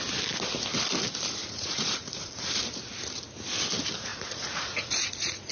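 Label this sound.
twigs and leaves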